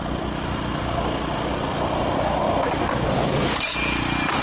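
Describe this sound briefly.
A small engine running steadily, a constant motor drone.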